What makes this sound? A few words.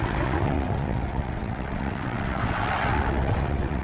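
traffic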